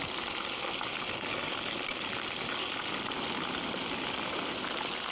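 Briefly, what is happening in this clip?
Hot oil in an electric deep fryer sizzling around dry-battered crappie pieces: a steady sizzle with fine crackling pops throughout.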